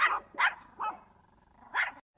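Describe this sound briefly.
A dog barking repeatedly, in quick runs of two to four barks with short pauses between.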